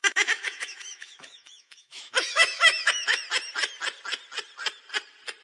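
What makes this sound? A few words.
laughter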